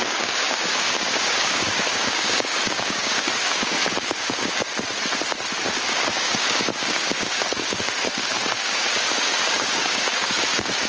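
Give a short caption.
Waterfall water pouring down a rock face and splashing close to the microphone: a dense, steady rush of falling water.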